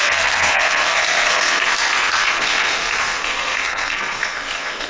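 An audience applauding together, many hands clapping at once; the clapping thins out and dies away near the end.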